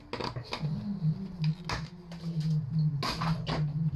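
Electrical cables being pulled from a tangled pile and handled with pliers: scattered clicks and knocks of plugs, cable and metal tool, the sharpest about two seconds in and just after three seconds, over a faint low hum.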